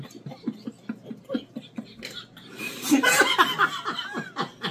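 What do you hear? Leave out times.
Two people laughing: quiet chuckling.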